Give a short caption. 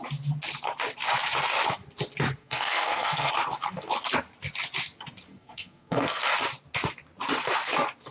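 Plastic shrink wrap being torn off a trading card box and crinkled by hand, with the cardboard box being opened: irregular rustling, crackling and tearing in short spurts.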